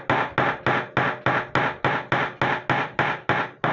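Ball peen hammer striking a bent clock minute arbor laid on a wooden block: an even run of light blows, about three or four a second, each dying away quickly. The arbor is turned between blows to knock the bend out of it.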